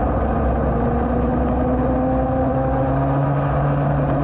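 Yamaha TD1B two-stroke racing motorcycle engine heard from onboard, held at steady revs through a corner, its pitch sagging slowly.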